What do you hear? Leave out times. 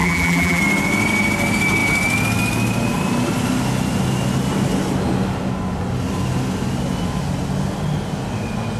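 Heavy diesel earthmoving machines, a Volvo motor grader and a Caterpillar 631E wheel tractor-scraper, running under load.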